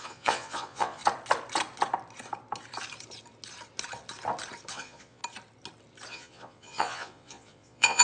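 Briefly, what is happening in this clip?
A fork stirring and mashing deviled-egg filling of egg yolks and mayonnaise in a ceramic bowl, the tines scraping and tapping against the bowl in quick strokes.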